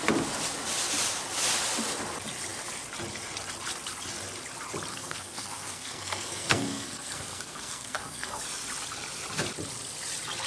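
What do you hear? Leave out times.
Water running and splashing steadily, starting abruptly, with a few sharp knocks and clatters over it.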